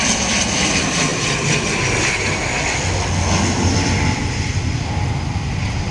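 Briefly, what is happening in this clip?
ATR 72-600's Pratt & Whitney PW127M turboprop engines and propellers passing low on final approach to land.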